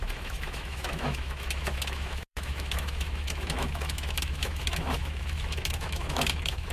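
Rain pattering on a car's windshield, heard from inside the moving car, as a dense scatter of sharp drop hits over a steady low rumble. The sound drops out completely for a moment about two seconds in.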